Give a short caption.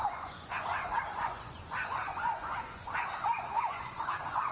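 A dog whining and yipping almost without pause, a rapid run of short high cries sliding up and down with only brief breaks.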